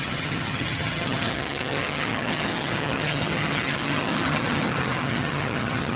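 Engine noise of a passing vehicle with a steady low hum. It swells slowly to its loudest about two and a half to three and a half seconds in, then fades again.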